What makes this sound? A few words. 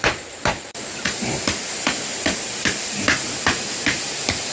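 chopping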